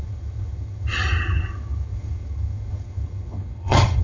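A man's breathy sigh, air blown out through pressed lips about a second in, over quiet room tone; a single short, sharp click comes near the end and is the loudest sound.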